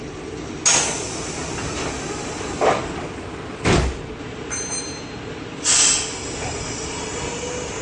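Sliding passenger doors of a Meitetsu 6000 series train car closing: a few knocks, then a heavy thump as they shut about three and a half seconds in, followed by a brief hiss, over the steady hum of the standing train.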